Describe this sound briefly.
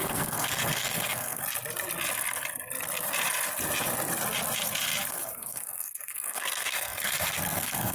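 Skateboard wheels rolling over rough concrete pavement: a steady rough noise with scattered clicks and knocks.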